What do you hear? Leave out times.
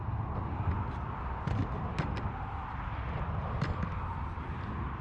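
A handful of sharp knocks and clicks.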